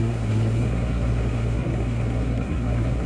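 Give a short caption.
JCB 8018 mini excavator's three-cylinder diesel engine running steadily while the machine works loose gravel.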